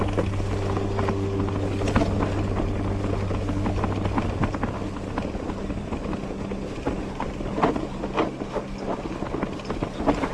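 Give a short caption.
Mountain bike ride over rough ground: wind on the microphone.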